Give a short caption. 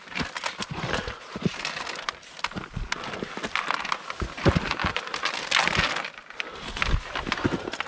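Rock scrambling on a chained route: irregular scuffs, knocks and crunches of boots and gloved hands on granite and on a steel chain, with rustling close to the microphone.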